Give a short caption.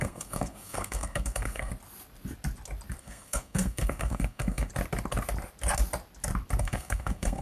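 Fast typing on an ASUS laptop keyboard: a dense patter of plastic key clicks.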